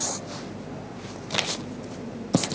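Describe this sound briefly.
A pen writing on paper, faint: several short scratchy strokes with a few small ticks in between.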